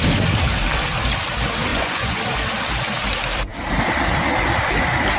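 Steady rush of flowing floodwater, a continuous watery wash, with a brief drop-out about three and a half seconds in.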